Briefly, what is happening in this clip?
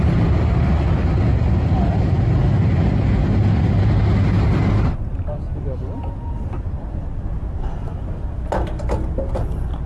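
Steady engine and road-traffic noise with a low hum.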